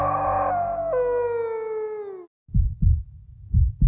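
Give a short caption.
A dog howling, a series of long calls that slide down in pitch, over a low steady drone.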